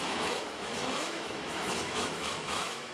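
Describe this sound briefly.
Monster truck's supercharged V8 engine revving hard, rising and falling in repeated surges as the truck climbs over crushed cars and swings around on dirt.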